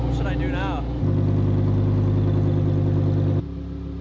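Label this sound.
car engine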